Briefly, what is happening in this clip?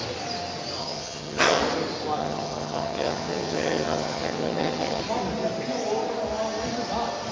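Electric RC touring cars lapping an indoor track, their motors heard as faint high whines that rise and fall as they pass.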